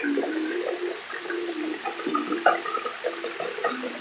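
Breaded crappie deep-frying in a pot of hot peanut oil, the oil bubbling faintly with scattered small crackles and pops.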